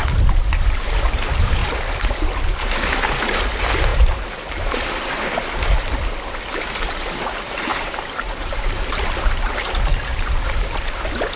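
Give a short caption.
Lake water lapping and splashing in small irregular waves.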